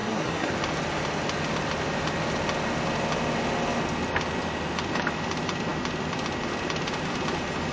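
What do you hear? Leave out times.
Vehicle driving on a wet highway: steady engine and tyre noise, with the engine note shifting in pitch now and then and the occasional small click or creak.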